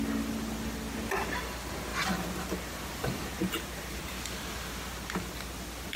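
The last strummed acoustic guitar chord dies away and is cut off by a sharp click about a second in. After that, faint scattered clicks and taps of handling break a near-silent room.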